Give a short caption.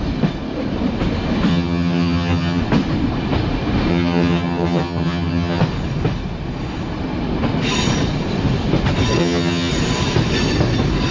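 Passenger train running, heard from the open door of a moving coach: a steady rumble of wheels on rail with clicks over the joints.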